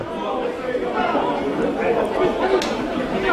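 Football crowd: many spectators' voices chattering and calling at once, a steady blend with no single speaker standing out.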